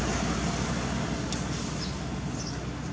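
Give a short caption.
A motor engine running steadily with a low hum under a loud, even noise.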